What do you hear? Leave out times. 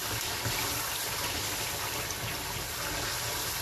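Chicken karahi gravy, with cream stirred in, sizzling steadily in an aluminium karahi over the gas flame, with a few faint knocks of the wooden spoon as it is stirred.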